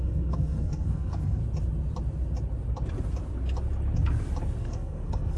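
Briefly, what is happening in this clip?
Road vehicle driving, heard from inside: a steady low engine and road rumble.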